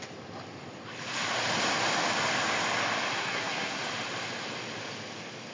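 A small wave breaking on a sandy beach and washing up the shore: the rush swells about a second in, then fades slowly.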